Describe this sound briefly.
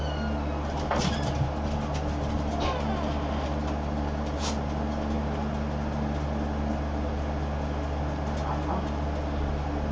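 Steady low mechanical hum of room noise.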